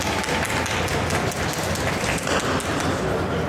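An irregular run of sharp clicks, roughly five a second, over the steady low hum of a large ice-rink hall.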